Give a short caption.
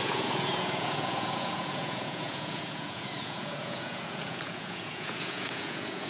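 Outdoor ambience.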